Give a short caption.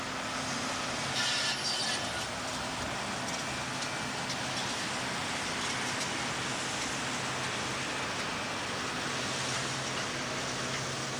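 Heavy diesel engines of earthmoving machinery and dump trucks running steadily.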